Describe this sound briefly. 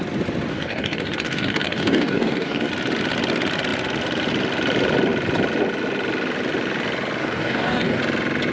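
Kubota RT140 power tiller's single-cylinder diesel engine running steadily as the tiller pulls a loaded rice trailer through sticky mud.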